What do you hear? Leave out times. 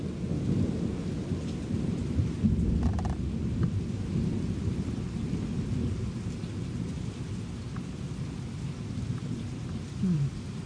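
Steady rain.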